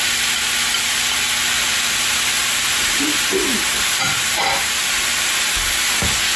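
Oyster and wood ear mushrooms, fried tofu and freshly added red bell pepper strips sizzling steadily in hot oil in a skillet. A few brief clicks come a little after the middle.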